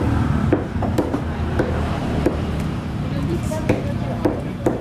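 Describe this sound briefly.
Large knife chopping a trevally into pieces on a round wooden chopping block.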